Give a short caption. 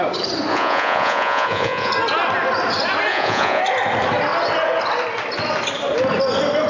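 Basketball game in a large sports hall: overlapping shouts and chatter from players and spectators, with a basketball bouncing on the court.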